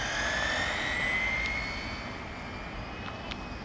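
Traxxas XO-1 RC car's brushless electric motor and drivetrain whining at speed as the car runs away across the pavement. The high whine rises in pitch, levels off and fades with distance.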